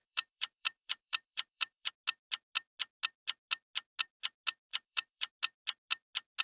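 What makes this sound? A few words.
ticking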